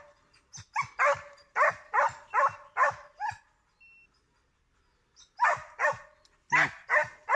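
A boar-tracking dog barking in a steady run, about two to three barks a second, giving tongue while working a wild boar's trail. The barking stops for about two seconds midway, then starts again.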